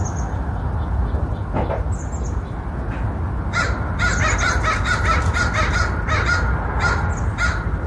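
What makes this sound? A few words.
crow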